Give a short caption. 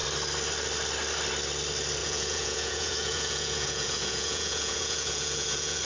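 Truck-mounted borewell drilling rig running steadily, its engine and drilling machinery droning loudly over a rush of air and water blowing out of the bore.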